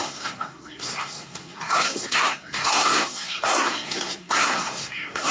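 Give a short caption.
Irregular scraping and clattering, one stroke after another with no steady rhythm, over a faint steady low hum.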